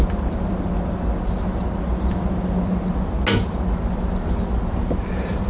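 A pocket lighter being struck to light a cigarette: a faint click near the start, then one sharp, loud strike about three seconds in, over a faint steady hum.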